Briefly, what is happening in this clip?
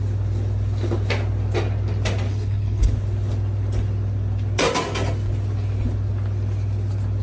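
Kitchen clatter: half a dozen scattered knocks and bangs of cupboards and utensils being handled, over a steady low hum.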